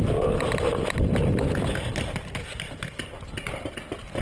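Proto Rail paintball marker firing a rapid string of shots, about eight a second, that stops just after the start, then a short burst of three more shots about a second in. Low rumbling movement noise follows as the player moves, with scattered faint clicks.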